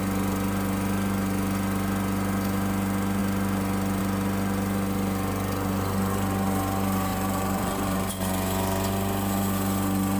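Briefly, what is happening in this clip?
Gasoline walk-behind push mower running steadily while cutting grass.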